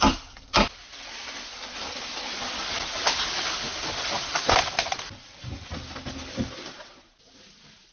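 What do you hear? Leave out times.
Chopping.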